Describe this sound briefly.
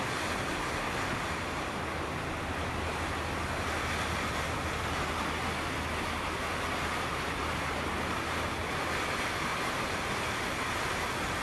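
Hurricane wind and storm-surge water rushing: a loud, even noise with no letup.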